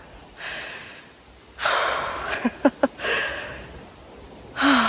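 A woman breathing hard from walking uphill: about four heavy breaths, the loudest about two seconds in, with a short voiced sigh falling in pitch near the end.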